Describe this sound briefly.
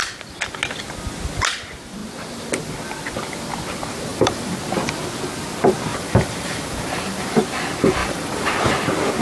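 Sharp clicks and pops from a Crosman 1377 multi-pump pneumatic air pistol being worked and shot.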